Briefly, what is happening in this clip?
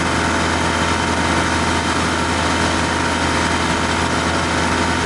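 Engine of a fire-fighting water pump running steadily while feeding a hose, under a hiss of spraying water.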